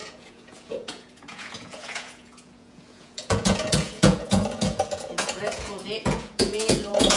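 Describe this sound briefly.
Liquid pouring and splashing at a kitchen sink.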